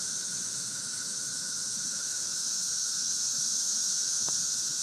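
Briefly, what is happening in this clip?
Chorus of 13-year periodical cicadas (Brood XIX) singing in the trees.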